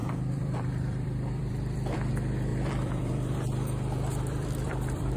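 Steady low mechanical hum of a running motor, with faint crunches of footsteps on gravel.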